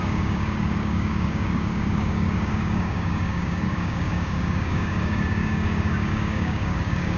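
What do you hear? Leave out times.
Heavy machinery engines, an excavator and a truck, running steadily: a continuous low drone.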